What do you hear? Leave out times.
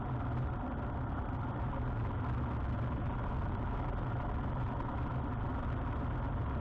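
Heng Long Tiger II v6 radio-controlled tank driving on pavement.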